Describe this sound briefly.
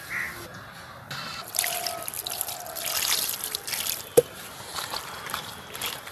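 Climbing perch being cleaned by hand, coated in ash and scraped against a curved boti blade to take off the scales: irregular sharp scrapes and clicks.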